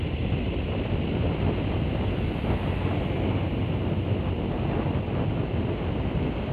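Steady wind noise on the microphone mixed with road and engine noise from moving vehicles, with no distinct events.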